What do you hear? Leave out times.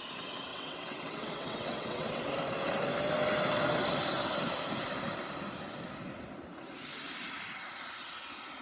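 Freewing Mirage 80 mm electric ducted-fan jet whining in flight; its 12-blade fan is driven by an inrunner motor.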